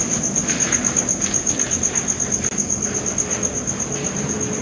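A cricket trilling steadily, one high note pulsed rapidly about ten times a second, with faint scuffing footsteps underneath.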